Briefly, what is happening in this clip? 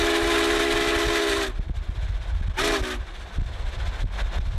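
Union Pacific 844's steam chime whistle sounds a chord in three blasts.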